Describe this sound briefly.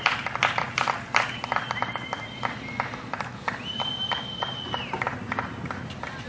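Spectators clapping and cheering for a horse-and-rider round.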